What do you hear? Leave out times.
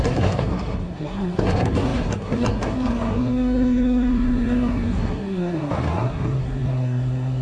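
New Way Mamba automated side-loader garbage truck: the engine is held at a steady raised speed while the arm works, with a stretch of clattering as a cart of organics is dumped into the hopper.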